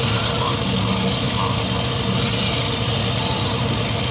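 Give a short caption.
Arcade claw machine running.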